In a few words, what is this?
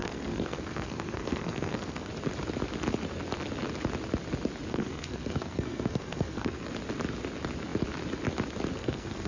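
rain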